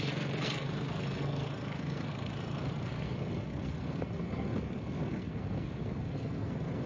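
Motorcycle engine running steadily while riding along a road.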